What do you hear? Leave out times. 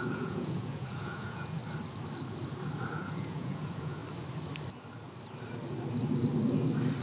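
Crickets chirping steadily in a meadow, a high-pitched, rapidly pulsing trill that never stops.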